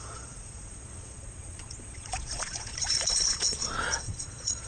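Small hooked bass splashing at the surface beside a kayak as it is reeled in: quiet at first, then a run of irregular splashes, drips and clicks from about two seconds in.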